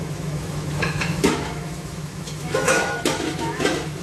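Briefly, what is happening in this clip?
Shrimp and vegetables sizzling in a nonstick frying pan as they are stirred, with scraping and now and then a sharp knock of the utensil against the pan. A steady low hum runs underneath.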